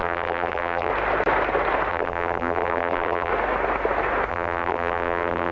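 Steady, loud hiss and crackle from a worn videotape soundtrack, with a brief dropout about one and a half seconds in.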